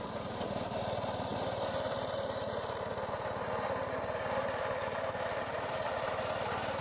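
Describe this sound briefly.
Small petrol engine of a homemade remote-control lawn mower running steadily as it mows through tall grass.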